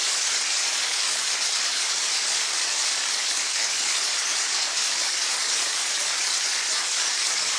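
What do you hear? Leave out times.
Studio audience applauding steadily, welcoming a guest who has just been announced.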